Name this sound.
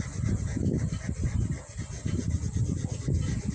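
coloured pencil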